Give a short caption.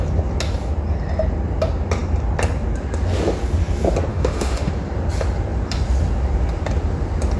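Small, irregular clicks and ticks of rubber loom bands and fingers on the plastic pegs of a bracelet loom as the bands are pushed down and looped over, over a faint low hum.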